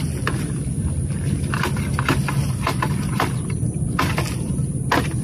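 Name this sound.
knocking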